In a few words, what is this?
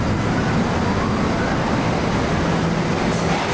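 subway train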